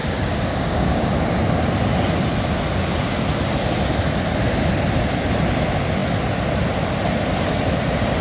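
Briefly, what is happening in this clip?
Ocean surf breaking on a beach: a steady rush that swells a little and eases again as the waves come in.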